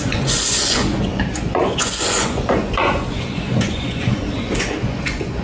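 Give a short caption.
A person slurping Chinese noodles.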